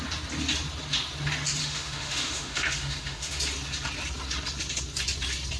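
Light, scattered clicks and scratchy rustling of small objects being handled by hand, over a faint steady low hum.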